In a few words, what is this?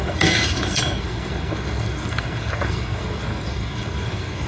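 saucepan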